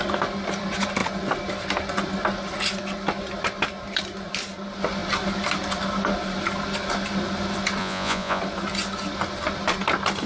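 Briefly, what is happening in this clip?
Irregular clicks and knocks of small hard objects being handled, over a steady low machine hum.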